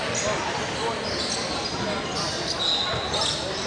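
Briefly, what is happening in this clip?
Basketball game sound in a large gym: a ball bouncing on the hardwood court, with indistinct chatter from the crowd and players all through, and a few brief high squeaks or whistles.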